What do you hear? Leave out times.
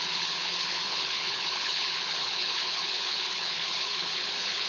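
CNC wood lathe turning a large wooden blank, a loud, steady machine whir with the hiss of the cutter taking wood off.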